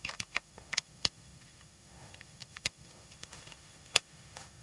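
Shimano Aldebaran BFS XG baitcasting reel being handled while its brake blocks are reset: a quick run of small sharp clicks in the first second or so, then two single clicks, the sharpest about four seconds in.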